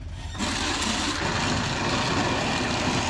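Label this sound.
vehicle engine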